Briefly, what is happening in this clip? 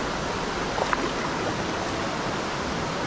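Steady rushing of a small mountain stream's flowing water.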